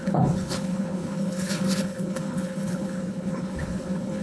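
A kitchen knife cuts through onion on a wooden cutting board, with one sharp knock of the blade on the board about a third of a second in, then a few faint clicks. A steady low hum runs underneath.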